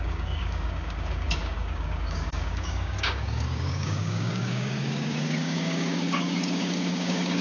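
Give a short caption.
Low mechanical rumble.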